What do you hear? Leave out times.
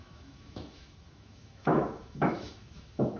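Pool balls knocking and clacking against one another as they are gathered into a ball tray for a re-rack: a few separate clacks.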